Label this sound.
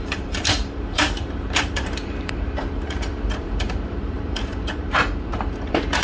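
electric screwdriver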